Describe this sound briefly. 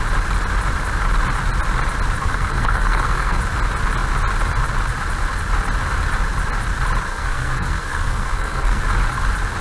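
A car driving slowly on a gravel road, heard from inside the cabin: a steady rumble of tyres on gravel mixed with engine noise.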